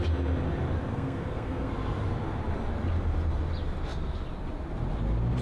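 Road traffic, a low steady rumble, with a few faint clicks.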